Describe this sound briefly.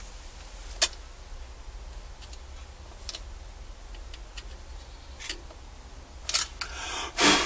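Scattered small metallic clicks, taps and scrapes of a screwdriver and hands working at a Carter BBS carburetor's base.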